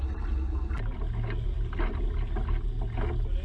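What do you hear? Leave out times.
Water rushing and splashing along the hulls of a pedal-driven kayak catamaran under way, with wind buffeting the microphone.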